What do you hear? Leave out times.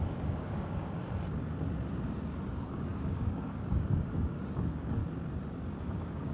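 Steady low rumble of road and tyre noise heard from inside a car at highway speed.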